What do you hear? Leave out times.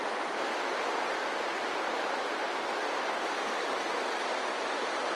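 Fast river water rushing steadily over a rocky riffle.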